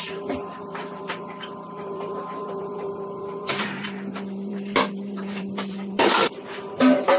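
Metal baking tray being lifted and set down over a faint steady hum: a light knock about five seconds in, then louder clatters about six and seven seconds in, the last with a brief metallic ring.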